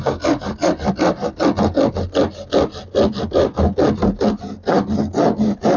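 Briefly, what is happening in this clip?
Hand pad saw cutting through plasterboard in rapid back-and-forth strokes.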